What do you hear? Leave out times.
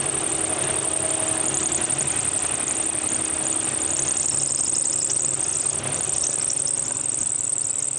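Small milling machine cutting a slot in metal with a half-inch end mill, a steady high-pitched whine over the cutting noise.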